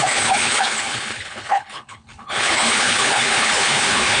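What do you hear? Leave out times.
Electric jigsaw cutting through a wooden plank.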